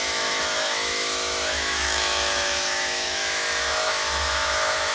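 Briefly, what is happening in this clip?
Electric dog grooming clippers with a #10 blade, running with a steady hum as they shave a small dog's coat close.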